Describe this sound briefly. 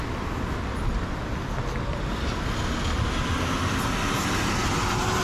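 Street traffic: a car drives past.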